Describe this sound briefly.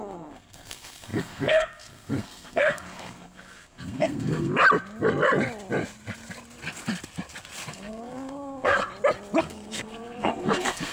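Young kittens meowing repeatedly, high thin calls that rise and fall in pitch, with quick runs of short sharp cries in between.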